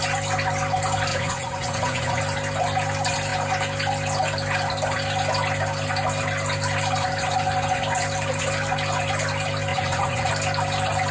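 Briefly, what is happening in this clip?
Steady low hum with water trickling and dripping throughout.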